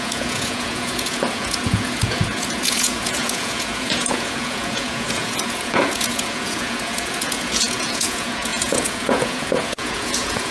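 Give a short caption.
Kitchen knives scraping and peeling vegetables over a wooden cutting board, with scattered clicks and knocks of blades and peelings on the board.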